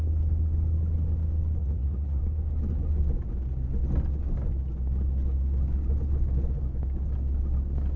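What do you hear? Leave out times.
Chevrolet LS3 6.2-litre V8 swapped into a Land Rover Defender, heard from inside the cabin while driving: a steady, deep exhaust drone.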